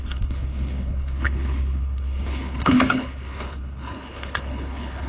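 Handling noise as a landed speckled trout is unhooked: a sharp metallic clink about two and a half seconds in and a few lighter clicks, over a steady low rumble that eases off after the clink.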